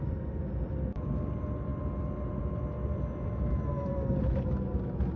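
Microlino electric microcar driving at about 50 km/h, heard from inside the cabin: steady road and tyre noise with a faint motor whine that slides down in pitch near the end. The sound cuts off abruptly just before the end.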